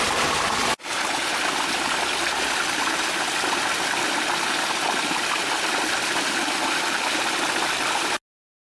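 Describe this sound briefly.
Small waterfall cascading down a rocky chute.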